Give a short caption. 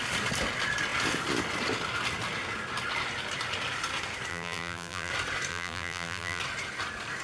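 Plarail battery-powered toy train, several motorized cars coupled into one long train, whirring and rattling along plastic track.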